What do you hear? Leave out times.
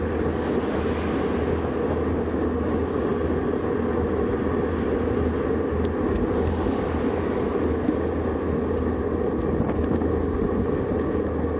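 Steady rush of wind and road noise while riding a road bike, picked up by the bike-mounted camera's microphone.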